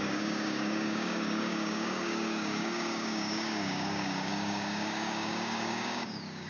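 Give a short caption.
Pro stock pulling tractor's turbocharged diesel engine running flat out under load as it drags the sled, with a high turbo whine over the engine and its pitch wavering slightly.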